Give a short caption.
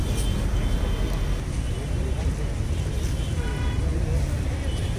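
Steady rumble of road traffic with indistinct chatter from a crowd of people.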